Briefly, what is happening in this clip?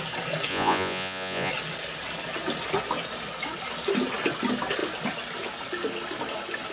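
Water running from a tap and splashing, with scattered small knocks and clatter throughout.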